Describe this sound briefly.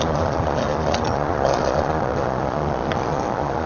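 Charcoal briquettes being set one by one with tongs around a cast-iron Dutch oven: scattered light clicks and clinks, spaced irregularly, over a steady rush of wind.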